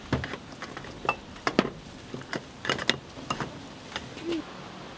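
Light metal clinks and knocks from a row of batter-filled egg-bread (gyeran-ppang) molds being handled, about a dozen separate taps with a quick cluster near the middle.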